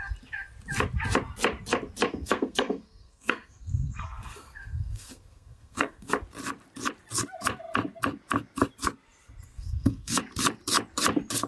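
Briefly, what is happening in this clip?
Kitchen knife chopping onion on a wooden cutting board.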